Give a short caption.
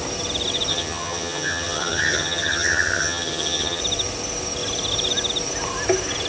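Night chorus of insects and frogs at a waterhole.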